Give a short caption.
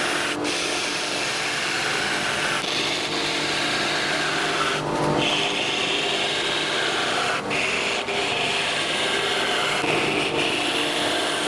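Gouge cutting the face of a spinning spalted wood blank on a wood lathe: a continuous scraping rush of wood being shaved, with the lathe motor humming steadily underneath.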